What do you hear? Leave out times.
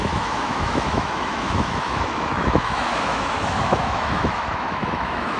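Wind buffeting the phone's microphone in irregular low thumps, over the steady noise of road traffic passing.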